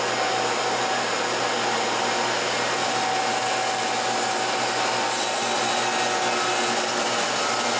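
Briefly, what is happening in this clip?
Wood-Mizer LT50 band sawmill running steadily under load, its band blade cutting lengthwise through an oak log.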